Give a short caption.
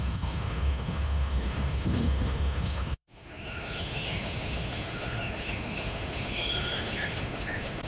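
Outdoor nature ambience: a steady high-pitched insect chirring with a few sharp clicks.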